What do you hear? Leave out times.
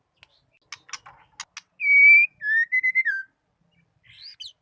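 Female white-rumped shama singing.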